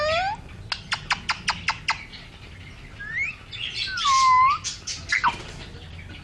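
Indian ringneck parrot calling: a short call at the start, a quick run of about eight sharp clicks, then a louder call about halfway through that dips and rises in pitch.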